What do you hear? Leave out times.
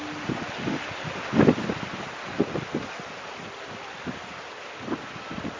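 Wind buffeting the microphone in irregular gusts, over a steady hiss of wind.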